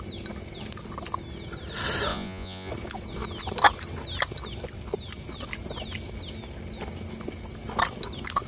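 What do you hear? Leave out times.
A person chewing cooked bamboo shoots close to the microphone.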